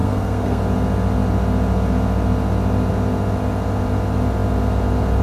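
Steady machine hum with several held tones over a faint airy hiss, from equipment running in the room, with no change through the stretch.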